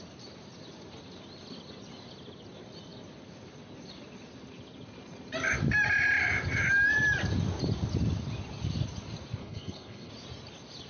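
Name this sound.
rooster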